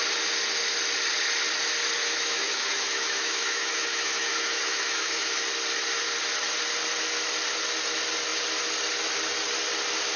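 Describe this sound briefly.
CNC-converted Harbor Freight 9x20 benchtop metal lathe running a turning and facing cycle on a bracket spacer, its carbide insert cutting steadily. It makes a steady whine under an even hiss.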